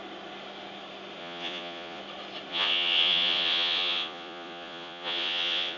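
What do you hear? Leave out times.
Handling sounds on a vintage Argus slide projector and its metal case: a brief faint squeak, a few sharp clicks and two stretches of scraping, over a steady faint hum.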